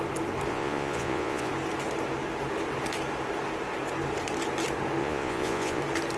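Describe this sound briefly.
Cellophane wrappers of lollipops rustling in the hands.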